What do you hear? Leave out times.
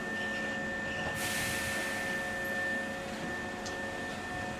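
Hankyu 5300 series electric train standing at the platform just before departure: its equipment gives a steady high-pitched whine over a low hum.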